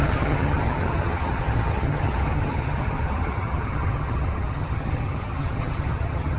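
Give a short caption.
Street traffic on a wet road: cars passing, with tyre hiss on the wet asphalt.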